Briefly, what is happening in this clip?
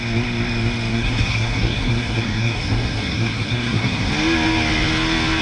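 Snowmobile engine running under way.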